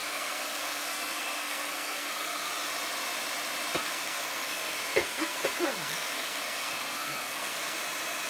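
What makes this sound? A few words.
hair dryer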